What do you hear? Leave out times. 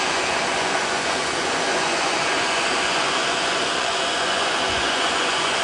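Several Tineco cordless wet/dry floor cleaners running together.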